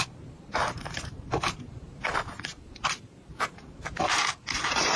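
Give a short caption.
Dry hamster treats and pellets rattling and clicking as they are poured and tipped into a clear plastic tub on a kitchen scale, with the crinkle and rustle of clear plastic bags being handled. It comes in uneven bursts of pouring and handling, with short quiet gaps between.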